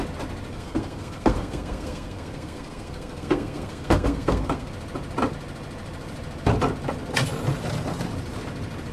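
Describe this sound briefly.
Autocar ACX McNeilus rear-loader garbage truck running steadily, with repeated bangs and clatters of recyclables being tipped into the rear hopper.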